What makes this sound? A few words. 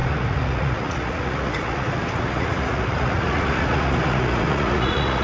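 street traffic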